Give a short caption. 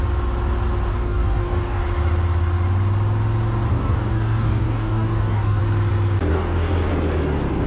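ATV engine running on the move, its pitch rising and falling with the throttle.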